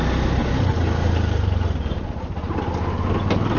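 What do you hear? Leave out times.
Auto rickshaw on the move, heard from inside the cabin: its small engine running with a steady low drone, the body rattling and knocking over the road, with tyre and wind noise.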